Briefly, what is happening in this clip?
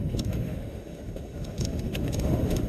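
Wind buffeting a helmet-mounted camera's microphone as a downhill mountain bike runs fast over a rough dirt trail, with the bike's chain and frame rattling in short clatters over the bumps.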